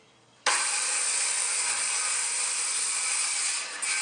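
Corded DeWalt circular saw starting up suddenly about a second in and ripping a wooden board lengthwise, running steadily under load; the noise drops near the end as the cut finishes.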